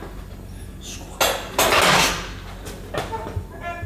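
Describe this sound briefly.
Gym equipment clanking: about five sharp metallic clanks and knocks.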